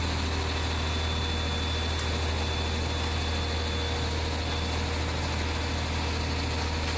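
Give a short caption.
Concrete mixer truck's diesel engine running steadily as the drum turns to discharge concrete down the chute: a loud, even, low drone.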